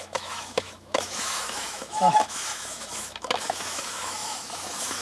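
Small cups being shuffled and set down on a table in a shell game, a few light knocks spread over the first three and a half seconds, over a steady background hiss.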